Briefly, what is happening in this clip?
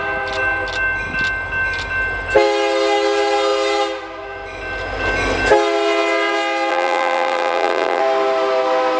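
Diesel locomotive multi-chime air horns sounding about six long blasts in a row, each a steady chord of several notes, cutting sharply from one horn to the next.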